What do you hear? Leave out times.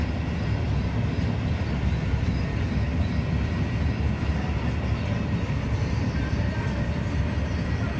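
Steady, loud machine noise, like a heavy diesel engine running close by, holding one level throughout with no change.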